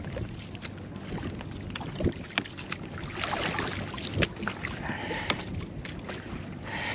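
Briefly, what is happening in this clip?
Wind and water sloshing around a small inflatable boat on open sea, with a low rumble of wind on the microphone.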